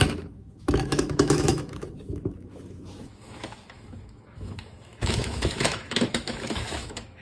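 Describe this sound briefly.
Ice cubes clinking and rattling against the sides of a glass tumbler as an iced drink is stirred, in three bouts of rapid clatter.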